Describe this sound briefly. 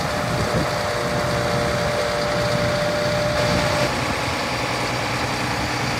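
Scania G440 truck's six-cylinder diesel running under load while its hydraulic hook-lift arm is lowered and folded back onto the chassis, with a steady hiss and tones from the hydraulics.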